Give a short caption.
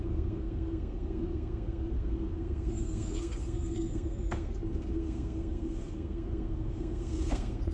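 Steady rumbling hum of an indoor shooting range's ventilation fans, with a constant droning tone and a few faint clicks and clinks. No gunfire.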